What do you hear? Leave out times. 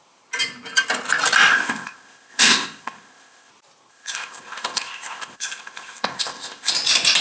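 Metal parts of a Pathé Baby projector mechanism being reassembled by hand: scattered clicks, taps and short clatters of a screwdriver, screws and brass gears against the metal body, with gaps between.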